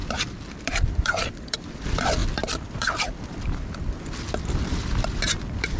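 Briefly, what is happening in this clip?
A metal spoon clinking and scraping against a metal camping pot of sausages and beans.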